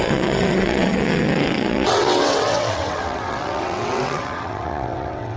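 Twin-turbocharged 2019 Ford Mustang GT's 5.0 V8, with a Corsa Xtreme catback exhaust, at full throttle, accelerating hard away from the drag-strip starting line. It is loud at first and fades steadily as the car pulls away down the track.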